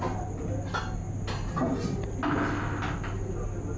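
A steel spanner clicking and scraping faintly on the flange bolts of a JCB 3DX axle housing as they are loosened, a few light metal ticks then a short scrape about two and a half seconds in. A steady high-pitched tone sits underneath.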